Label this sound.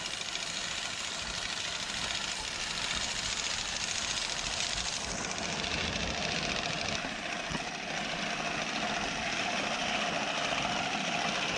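vehicle engine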